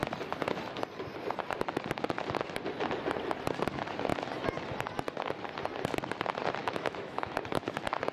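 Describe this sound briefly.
Fireworks barrage: many shells bursting together in a dense, unbroken stream of bangs and crackling.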